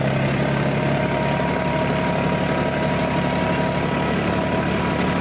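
Farmtrac 60 Powermaxx F41 tractor engine running steadily under load at about 1900 rpm while pulling an 18-disc harrow, a constant even drone.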